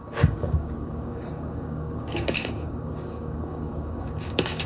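Small kitchen handling sounds as cherries are taken from a plastic container and set into a ceramic dish. A dull knock comes about half a second in, then two short rustling clatters, one midway and one near the end, over a faint steady hum.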